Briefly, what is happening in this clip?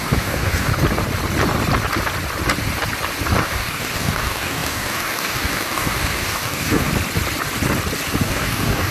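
Fast, shallow stream rushing over stones, a steady rush of water, with wind gusting on the microphone.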